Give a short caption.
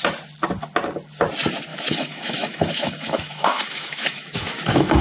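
Scattered clicks and knocks of hard plastic being handled as the securing screws of a car's plastic air filter housing are taken out and the lid is lifted off.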